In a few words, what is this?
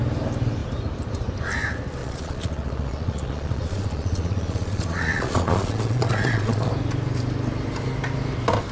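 crow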